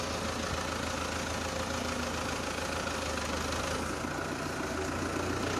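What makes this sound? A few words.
tractor engine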